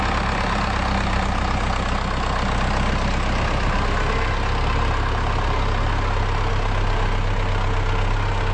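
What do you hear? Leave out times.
Sonalika DI 750 tractor's diesel engine running steadily under load as it pulls a tine cultivator through ploughed soil.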